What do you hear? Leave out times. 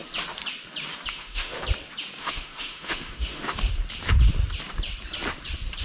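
Footsteps crunching through dry leaf litter and undergrowth.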